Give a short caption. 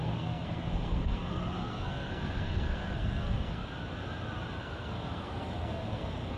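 Police car sirens wailing, two or more sweeping up and down at once and overlapping, over steady traffic noise.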